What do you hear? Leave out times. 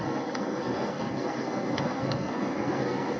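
Water boiling in a pan with an egg poaching in it, while a metal spoon moves through the water and scoops it over the egg. There are a few light clicks from the spoon against the pan.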